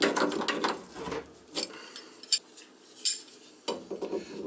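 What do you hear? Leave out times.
PVC drain pipe, fittings and slip-joint pliers being worked under a sink: irregular clicks, knocks and clatter of plastic parts and the tool, with scraping and rubbing.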